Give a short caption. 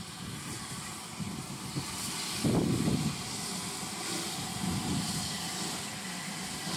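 Bulleid 'West Country' class three-cylinder steam locomotive 34007 'Wadebridge' getting under way and drawing closer.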